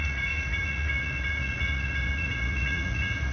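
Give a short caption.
Railroad grade-crossing warning bell ringing steadily in high, repeating tones, the crossing's warning for an approaching freight train.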